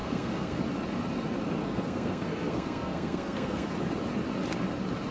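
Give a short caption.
Car driving slowly along a snow-covered road: a steady rumble of engine and tyres on snow.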